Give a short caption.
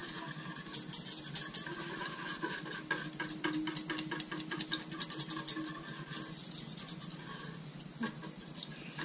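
Wire whisk clicking and scraping rapidly against the inside of a stainless steel mixing bowl, whisking guar gum and glycerin into a smooth slurry so the gum dissolves without clumps.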